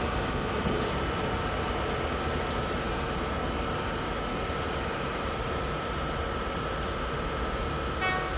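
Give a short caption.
Diesel locomotives, a T class and a P class, running under load as they haul a train of carriages away: a steady engine drone with a steady high whine over it, easing slightly as they draw off.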